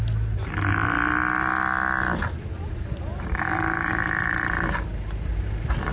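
African buffalo bellowing under attack by lions: long, drawn-out distress calls, two full ones and a third starting near the end.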